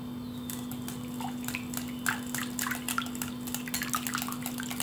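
Wire whisk beating a runny egg-and-milk batter in a glass bowl. From about a second in, the wires click against the glass in quick, uneven taps. A low steady hum runs underneath.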